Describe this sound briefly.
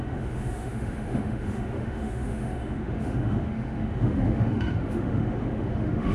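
Running sound of a JR Kyushu 103 series electric motor car, heard from the cab: a steady low hum of the traction motors and wheels on the rails, with a few sharp clicks along the way.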